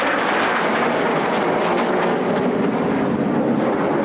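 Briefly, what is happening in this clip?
A formation of BAE Hawk T1 jets passing overhead: steady rushing jet noise from their Rolls-Royce Adour turbofans.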